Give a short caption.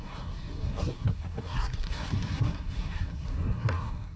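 Steady low rumble of wind buffeting the microphone and water moving around a small boat's hull.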